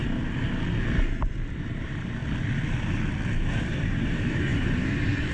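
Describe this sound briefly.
Motocross motorcycle engine at racing speed, revs rising and falling with throttle and gear changes.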